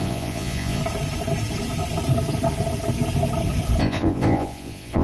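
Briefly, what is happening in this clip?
Kitchen tap running water into a pan of potatoes as they are rinsed, a steady stream.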